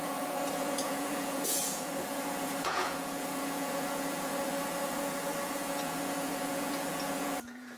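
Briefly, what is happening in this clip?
Motor-driven shop machinery running steadily: a hum with several held tones over a hiss.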